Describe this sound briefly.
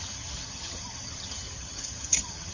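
Forest ambience: a steady high-pitched insect drone.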